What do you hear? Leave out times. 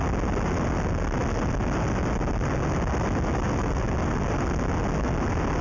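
Steady wind noise rushing over a camera microphone clamped to the outside of a moving Honda Integra Type R, mixed with the car's road and tyre noise.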